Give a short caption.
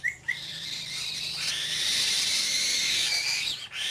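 Young black-winged kite screeching.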